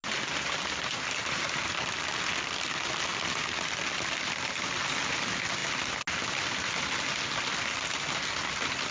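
Heavy hail falling: a dense, steady clatter of countless hailstones striking paving stones and garden plants.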